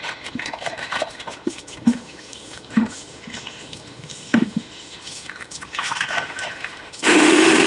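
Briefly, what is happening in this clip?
Garden hose water splashing and trickling onto plastic buckets, with scattered small knocks.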